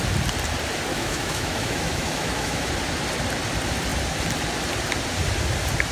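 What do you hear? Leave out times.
Hurricane rain and wind in an eyewall: a dense, steady hiss of heavy rain.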